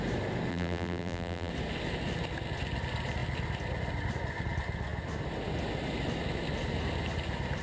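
Harley-Davidson Touring motorcycle's V-twin riding at about 100 km/h: steady engine and road noise with heavy wind rumble.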